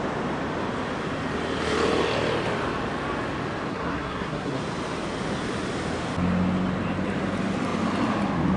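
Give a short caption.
Busy night-street ambience with traffic and crowd noise.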